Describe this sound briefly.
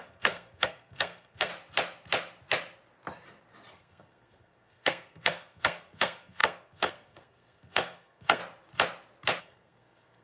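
Chef's knife chopping carrots on a plastic cutting board: a few scattered strikes.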